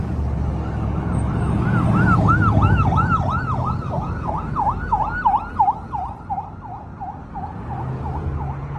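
Police escort vehicle's siren in a fast yelp, about three to four rises and falls a second. It grows loud as it passes and fades away over the last few seconds, over the rumble of SUVs driving past close by.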